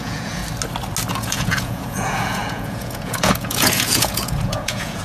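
Small clicks and rustles of hands handling servo wires and plastic plug connectors on an RC crawler's chassis, with one sharp click a little past halfway through.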